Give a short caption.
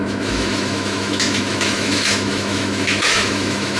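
Scattered knocks, clicks and clatter of kitchen handling with rustling, over a steady low hum.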